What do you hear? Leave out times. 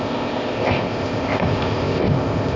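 Car cabin noise while driving on a snow-covered road.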